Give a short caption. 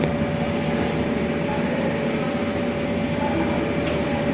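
Steady mechanical hum of a running electric fan.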